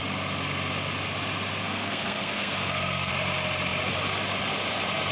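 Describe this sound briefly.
Massey Ferguson 260 tractor's three-cylinder diesel engine running steadily under load as it pulls a heavily loaded sugarcane trolley.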